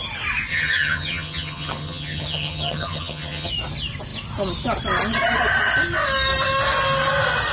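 Chickens clucking in short quick calls, then a rooster crows once, a long call of about three seconds starting about four and a half seconds in.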